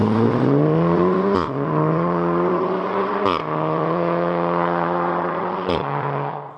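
VW Golf R Mk7.5's 2.0-litre turbocharged four-cylinder accelerating hard through the gears, its exhaust freshly opened up by a resonator delete. The note climbs and drops sharply at three quick DSG upshifts, each marked by a short crack, then fades away near the end.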